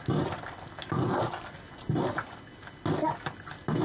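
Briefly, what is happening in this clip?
A kitten meowing over and over, with sharp knocks of a wooden stirring stick against a metal cooking pot in between.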